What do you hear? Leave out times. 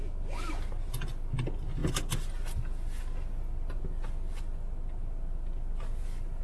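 Car engine idling, heard from inside the cabin as a steady low hum.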